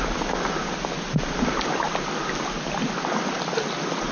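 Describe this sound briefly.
Low, even sound of slow stream water moving around the wading angler.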